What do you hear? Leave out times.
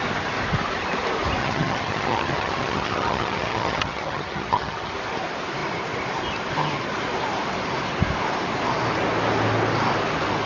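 Steady rushing noise, much like running water.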